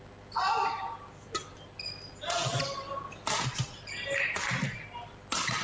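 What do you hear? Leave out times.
Badminton rally.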